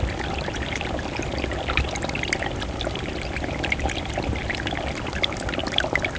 A small stream in the woods of Finland. Soft and gentle.